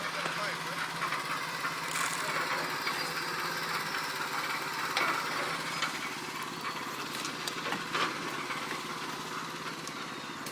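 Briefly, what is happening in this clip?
Outdoor worksite background: indistinct distant voices talking over a steady low hum, with a few faint clicks.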